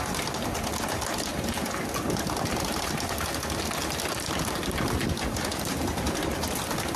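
Pole-and-line tuna fishing boat at work: a steady engine drone and rushing water spray under many irregular knocks and slaps on the deck.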